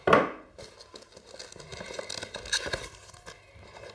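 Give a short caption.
Cardboard packaging being opened and handled by hand.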